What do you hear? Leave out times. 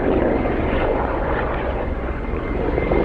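Mil Mi-24 Hind attack helicopter flying past in a display: the rapid beat of its main rotor under the steady whine of its turboshaft engines. The pitch of the sound slowly rises and falls and it swells in loudness as the helicopter passes and turns.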